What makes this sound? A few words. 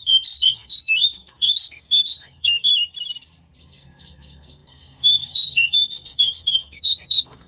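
babbler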